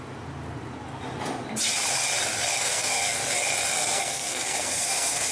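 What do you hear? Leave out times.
Water poured from a steel bowl into a steel tumbler and from the tumbler into a steel kadai.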